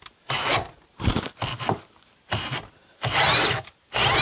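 Kobalt XTR brushless cordless hammer drill boring into wood with a 3/4-inch bit, starting and stopping in short bursts before spinning up and cutting steadily near the end. The drill keeps cutting out under the heavy boring load.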